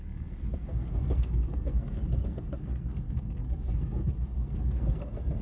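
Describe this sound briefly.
Jeep Cherokee XJ driving over a rough dirt trail, heard from inside the cabin.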